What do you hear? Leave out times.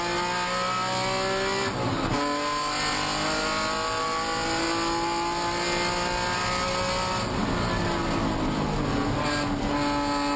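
BMW E46 M3 race car's straight-six engine, heard from inside the stripped cabin, pulling hard on track.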